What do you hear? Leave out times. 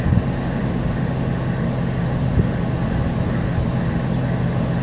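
Steady low engine-like hum.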